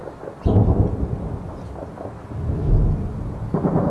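Distant heavy gunfire echoing across the city. A sudden boom comes about half a second in and rolls on in a long rumbling echo, with a few sharper reports after it. The rumble swells again near three seconds, and another sudden boom comes near the end.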